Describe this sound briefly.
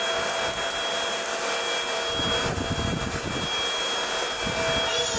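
PRETTYCARE W200 cordless stick vacuum running steadily with a motor whine as its floor brush is pushed over tiles.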